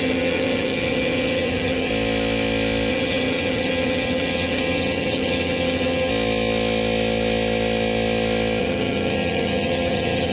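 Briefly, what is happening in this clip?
Air compressor running steadily, with the hiss of compressed air through a gravity-feed paint spray gun spraying single-stage paint.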